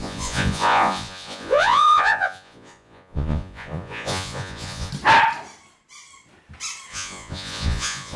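Puppy barking and yipping in excited play, several short loud barks, with thudding footsteps of a person running and a short rising squeal about one and a half seconds in.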